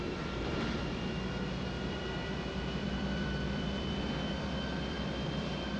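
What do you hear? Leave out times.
Interior sound of a MAN Lion's Classic city bus under way: its MAN E2876 CNG engine running under a loud whine from the Voith DIWA 864.3 automatic gearbox.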